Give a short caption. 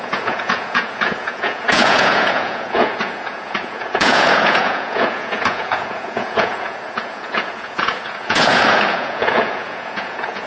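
Fireworks display.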